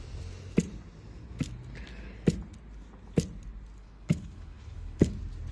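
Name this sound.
mortar and pestle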